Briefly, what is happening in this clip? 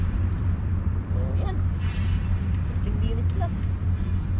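Steady low outdoor background rumble.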